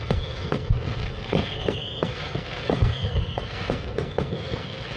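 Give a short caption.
Aerial fireworks display: a rapid run of sharp bangs and crackles from shells bursting.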